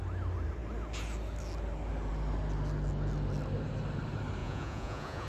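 Distant emergency-vehicle siren in a fast rising-and-falling yelp, fading out over the first four seconds or so, over a steady low rumble.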